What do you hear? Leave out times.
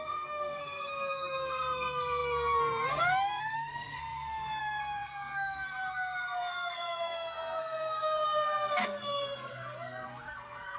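Several fire truck sirens wailing at once, their pitches rising and falling out of step with one another, over the low rumble of the trucks' engines as the convoy passes.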